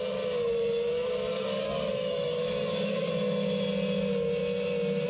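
5-inch FPV quadcopter's motors and propellers whining steadily at cruising throttle, the pitch wavering slightly as the throttle changes.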